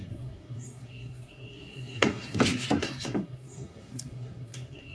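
A quick run of four or five clinks of a steel spoon against a stainless steel bowl about two seconds in, as cornflour is spooned onto grated potato, over a faint steady hum.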